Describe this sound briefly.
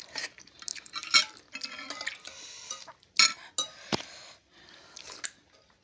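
Metal spoons and forks clinking against ceramic bowls of noodle soup, with a few sharp clinks.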